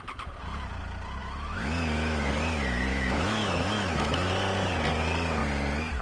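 Triumph Tiger motorcycle's three-cylinder engine pulling up a steep, rocky track; the revs rise about two seconds in, then repeatedly rise and fall as the throttle is worked over loose stones, with traction control switched off to stop the bike cutting out.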